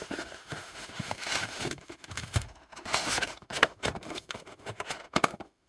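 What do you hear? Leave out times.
A trading-card blaster box of 2023 Panini Absolute Football being torn open by hand and its card packs pulled out and handled: rapid crinkling and tearing of wrapper and cardboard.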